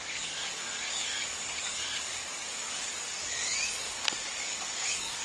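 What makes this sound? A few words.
insects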